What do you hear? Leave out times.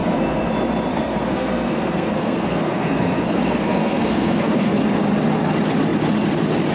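Main-line diesel-electric locomotive standing with its engine running.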